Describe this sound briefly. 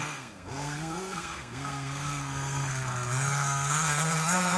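Two-stroke petrol engine of a 1/5-scale Maverick Blackout MT RC monster truck, fitted with a DDM Racing tuned pipe, revving up and down again and again as the truck is driven.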